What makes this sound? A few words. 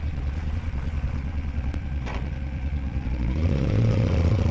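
motorcycle engine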